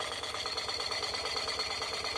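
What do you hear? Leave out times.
Märklin 16051 toy steam engine running steadily at speed, a fast, even beat of exhaust and moving parts with no change in pace.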